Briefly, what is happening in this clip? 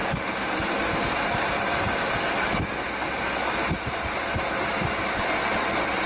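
Southern Pacific EMD GP9 diesel locomotives running at about 25 mph: two-stroke diesel engine drone with wheels clattering and knocking on the rails, heard from a car pacing alongside. The train has a flat locomotive wheel, whose thump the uploader says can be heard.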